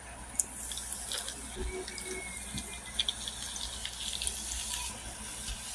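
Carbonated soda poured from a can over ice into a paper cup: a click about half a second in, then a steady fizzing pour with small crackles from the ice and bubbles.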